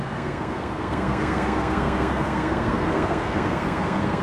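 Steady background noise with a faint low hum, even and unbroken throughout.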